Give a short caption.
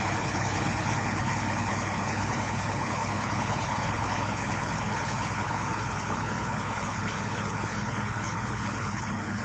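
Shantui crawler bulldozer's diesel engine running steadily while the machine works and moves in mud. It fades slightly as the dozer backs away.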